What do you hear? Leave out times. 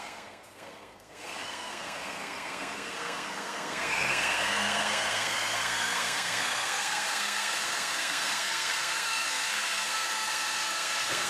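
A motor running with a whine over a rushing noise.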